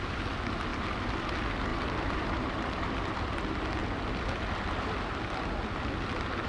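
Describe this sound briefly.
Steady rushing noise of wind buffeting the microphone and rain in a storm, deep and rumbling.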